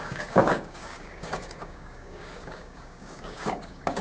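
A couple of brief soft knocks and handling sounds from the cardboard foam casting box being moved, the loudest just over half a second in, then quiet room tone with a few faint small sounds.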